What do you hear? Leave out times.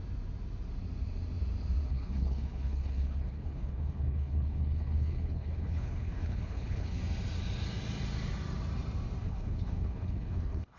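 Engine and road noise heard from inside a moving car.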